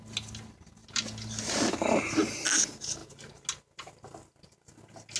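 Scattered light clicks, taps and rustling of a gloved hand and tool working at the oil pan drain plug under a car, with one sharper click about two and a half seconds in.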